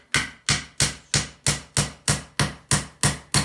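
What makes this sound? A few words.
hammer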